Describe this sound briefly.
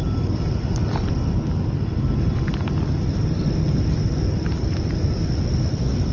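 Insects in the brush keeping up a steady high-pitched trill, with a low rumble underneath and a few faint clicks.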